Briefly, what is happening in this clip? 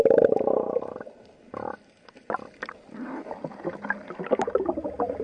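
Sea water heard through an action camera held under the surface.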